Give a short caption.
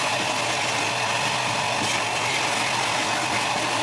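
Vacuum cleaner motor running steadily: a rush of air with a constant high whine.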